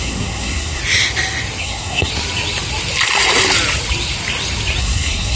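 A short splash of water about three seconds in, where a cast net has just sunk into the pond. A sharp click comes shortly before it, and a low steady rumble runs underneath.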